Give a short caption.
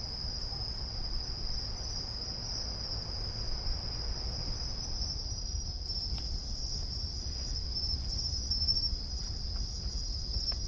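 A chorus of bell crickets (suzumushi) chirping in a steady, unbroken high trill over a low background rumble.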